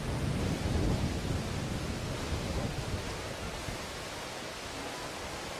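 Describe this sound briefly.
Water gushing from the discharge outlets of the Tsujun Bridge, a stone arch aqueduct bridge, and crashing into the river below: a steady rushing.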